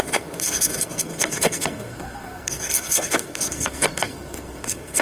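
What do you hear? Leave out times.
Machete blade shaving and splitting thin bamboo sticks on a wooden stump.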